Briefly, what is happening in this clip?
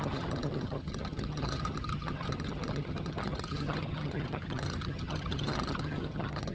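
Wind buffeting the microphone, a steady loud rumble, with the faint hum of a bicycle race going on beneath it.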